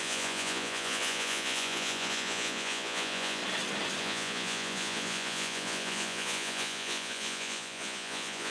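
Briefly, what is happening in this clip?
Freight cars of a long train rolling past: steady wheel-on-rail rumble and clatter.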